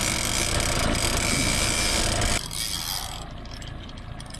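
Trolling reel working under load with a king salmon on the line: a steady mechanical whirring and clicking that stops abruptly about two and a half seconds in, leaving a quieter hiss.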